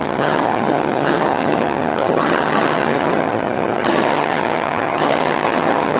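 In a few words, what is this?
firecracker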